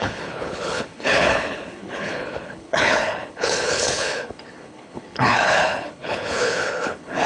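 A man breathing hard through his mouth in a string of gasps and heavy, hissing breaths, two of them sudden and loud, as he reacts to the burn of Carolina Reaper chili wings.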